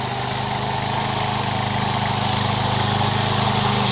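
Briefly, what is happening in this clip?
GOAT32 remote-control slope mower's small air-cooled vertical-shaft engine running.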